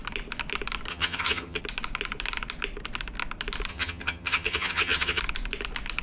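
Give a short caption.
Fast, continuous typing on a KBD67 Lite mechanical keyboard with Akko CS Red Rose linear switches (lubed with Krytox 205g0), a polycarbonate plate and GMK 8008 ABS keycaps: a dense stream of keystroke clacks with a few brief breaks.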